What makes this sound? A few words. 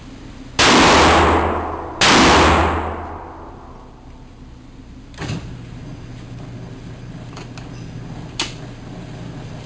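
shotgun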